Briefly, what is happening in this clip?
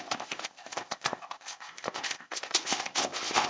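Cardboard action-figure box and its card and plastic packaging being handled and opened by hand: irregular scraping, sliding, rustling and light taps.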